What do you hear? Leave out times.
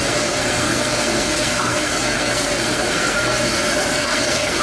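Marine aquarium's water circulation: a steady trickle and splash of moving water with small drips, over a low steady hum.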